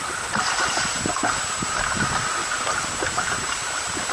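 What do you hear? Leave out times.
Small waves slapping against the hull of a drifting inflatable boat, with irregular clicks and knocks.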